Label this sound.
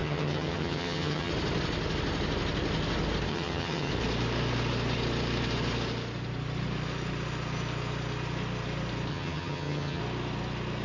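snowblower engine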